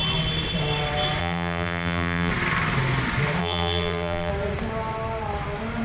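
A person's voice with pitch that bends and holds, over steady outdoor background noise.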